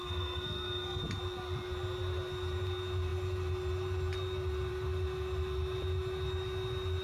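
Steady electrical-sounding hum: one constant mid-pitched tone with a fainter high whine above it, over an uneven low rumble, with a few faint clicks.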